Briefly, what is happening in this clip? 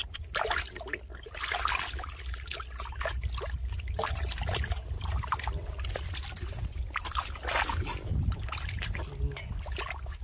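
Water splashing and trickling in irregular bursts, with small dripping clicks, over a steady low rumble.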